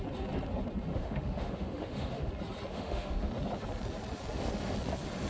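Wind buffeting the microphone: a loud, steady low rumble with an irregular flutter.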